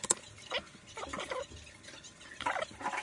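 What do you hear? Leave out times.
A man's quiet, broken-up speech.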